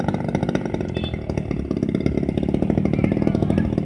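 The 55cc gasoline engine of a Kitty Maiden radio-controlled model plane running steadily on the ground, a rapid even pulsing like a chainsaw.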